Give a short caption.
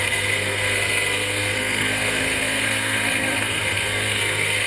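Junior champ kart's small engine running loud and steady at racing speed, heard from the driver's seat.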